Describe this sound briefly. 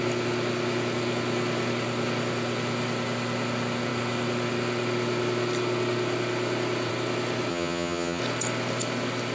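Steady mechanical hum of running shop equipment, with a few light metallic clicks as parts are handled on a Cummins 855 cylinder head, two of them in quick succession.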